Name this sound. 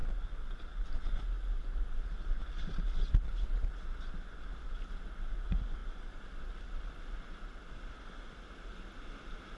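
river rapid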